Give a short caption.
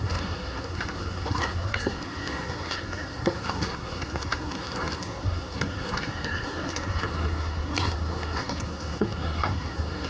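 Hands rubbing wet seasoning into raw chicken pieces in a plastic bowl.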